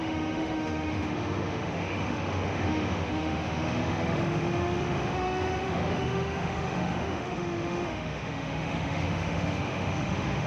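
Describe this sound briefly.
Hino AK8 bus heard from inside its cab while driving in heavy rain: a steady engine drone with a whine that drifts slightly up and down in pitch, over a dense hiss of rain and tyre spray.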